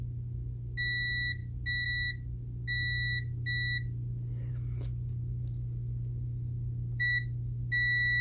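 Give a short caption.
Multimeter in continuity mode giving many short, high beeps, often in pairs, each time a probe touches the grounded side of a graphics card's VRM input capacitor. The other side of each capacitor stays silent, a sign that these power stages are not shorted to ground.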